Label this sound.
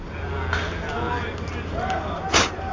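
baseball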